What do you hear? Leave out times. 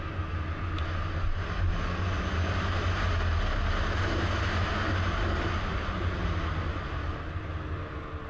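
Snowmobile engine running under throttle while riding through snow, its pitch wavering up and down as the throttle changes.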